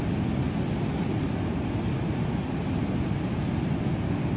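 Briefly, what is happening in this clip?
Floodwater rushing down a large dam's spillway from raised crest gates: a steady, even roar of falling water, heaviest in the low end.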